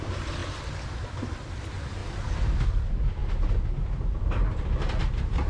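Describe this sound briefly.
Beneteau 57 sailboat beating into waves in strong wind: wind and rushing water.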